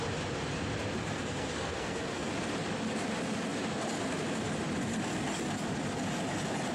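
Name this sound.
freight train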